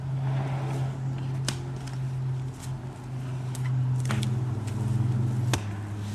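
A chainsaw engine idling with a low, steady hum that dips slightly in pitch twice, under a few sharp knocks and clicks as a freshly milled ash slab is lifted off the log, carried and set down.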